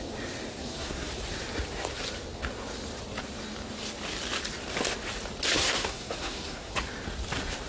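Footsteps on a dirt forest trail through undergrowth, with scattered crunches of dry leaves and twigs and a louder brushing rustle about five and a half seconds in.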